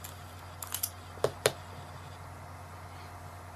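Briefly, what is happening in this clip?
Scattered clicks, taps and short rustles of hands handling a small cardboard ink box, a glass ink bottle and its cap, and the parts of a fountain pen on a desk.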